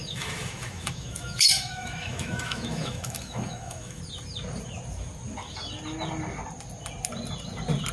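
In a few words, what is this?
lovebird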